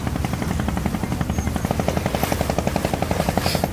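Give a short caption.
An engine running steadily with a rapid, even low putter, broken by a few faint clicks.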